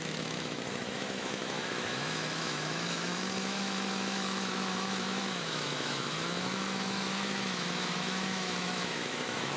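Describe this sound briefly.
Several carving chainsaws running at once, their engines revving up and dropping back again and again as they cut into wood.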